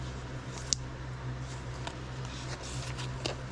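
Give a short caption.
Gloved hands handling a trading card and a soft plastic card sleeve: light rustling and scattered small clicks.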